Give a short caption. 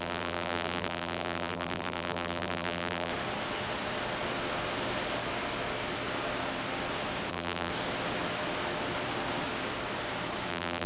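Steady, loud rushing noise with a faint low hum underneath, with no distinct ball strikes standing out.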